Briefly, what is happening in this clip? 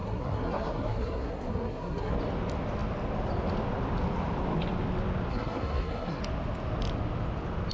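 Steady low outdoor rumble with a few faint, light ticks scattered through it.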